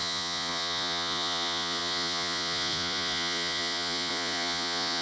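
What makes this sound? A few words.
jet engine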